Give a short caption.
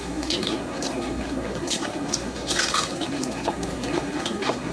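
Close-up chewing of a deep-fried macaroni-and-cheese bite: soft, irregular wet clicks and small crunches of the batter coating, over a faint steady hum.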